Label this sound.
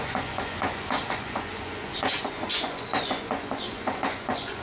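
crayon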